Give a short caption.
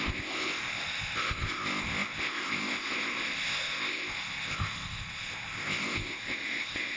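Dirt bike engine revving hard, its pitch rising and falling through the gears, heard from a camera on the bike along with rushing wind and rattle over the bumps.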